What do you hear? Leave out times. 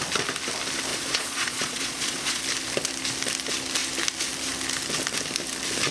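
Chopped chashu pork sizzling in a hot wok over a gas burner, with metal tongs scraping and clicking against the pan as it is stirred. A steady low hum runs underneath.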